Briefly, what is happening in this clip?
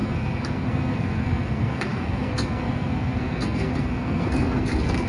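Hyundai Robex crawler excavator's diesel engine running steadily with a constant hum.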